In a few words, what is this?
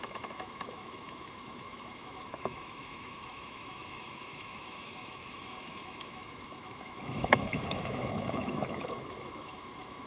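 scuba bubbles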